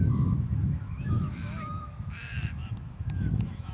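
Birds calling, with a loud, harsh, crow-like call about halfway through, over a steady low rumble. Two sharp clicks come near the end.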